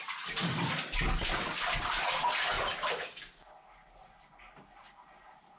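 Water splashing and sloshing in a bathtub in quick irregular splashes, cutting off suddenly about three and a half seconds in, followed by faint room tone.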